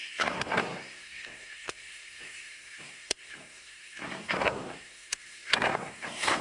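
Nova Vista Alpha .22 pre-charged pneumatic air rifle firing rested shots: three sharp cracks, about a second and a half to two seconds apart. Rustling handling noise fills the gaps between them.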